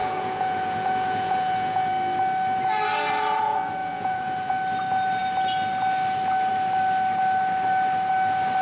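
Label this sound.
crossing alarm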